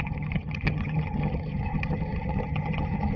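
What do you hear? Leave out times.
Mountain bike rolling down a rocky dirt trail, heard through a GoPro action camera's microphone: a dense low rumble with constant small knocks and rattles as the tyres and frame jolt over stones.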